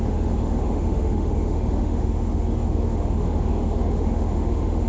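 Surya wheat thresher running at a steady pace while being fed wheat bundles, driven off a Mahindra 575 DI XP four-cylinder tractor: a dense, unbroken mechanical noise with a low engine hum underneath.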